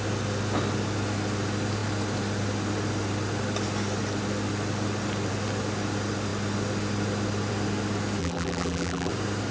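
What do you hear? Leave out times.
A steady low machine hum, as of an electric motor or fan running, with a few faint clicks.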